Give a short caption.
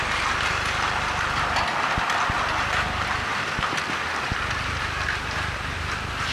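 Battery-powered motorized toy train running on plastic track: a steady small-motor whir with many small clicks from the wheels over the track.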